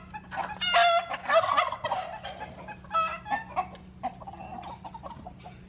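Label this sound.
chicken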